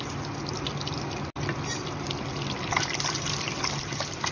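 Hot oil sizzling and crackling around turmeric-coated hard-boiled eggs shallow-frying in a kadhai, as a wooden spatula turns them. The sound drops out for an instant about one and a half seconds in.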